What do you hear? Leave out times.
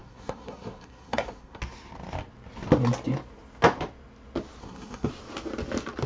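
Cardboard boxes of trading cards being handled and opened by hand: cardboard rustling and scraping, with irregular sharp taps and knocks as boxes are pulled apart and set on the table.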